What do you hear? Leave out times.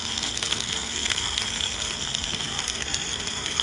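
Gas-shielded (dual shield) flux-core arc welding as a cap pass is run.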